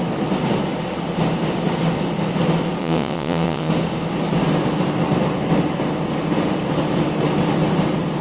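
Cabin noise inside an Airbus A319-111 rolling on the ground after landing: the steady drone of its CFM56 engines with a low hum, mixed with the rumble of the landing gear on the pavement.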